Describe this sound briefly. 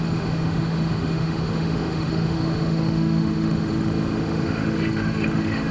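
Cessna 340's twin turbocharged six-cylinder Continental piston engines idling steadily, heard from inside the cockpit as an even drone.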